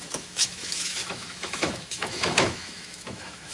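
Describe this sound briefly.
Footsteps and a door being handled as people walk through a doorway: a run of light clicks, knocks and rustles.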